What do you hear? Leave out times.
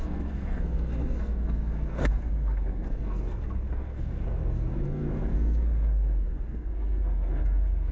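Off-road vehicle's engine running over a steady low rumble.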